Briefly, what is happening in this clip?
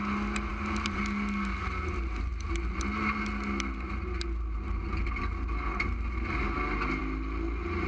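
Street stock race car's engine heard from inside its stripped cabin, running hard on a dirt track, its pitch rising and falling several times as the driver accelerates and lifts off. Scattered sharp ticks and rattles sound over a heavy low rumble.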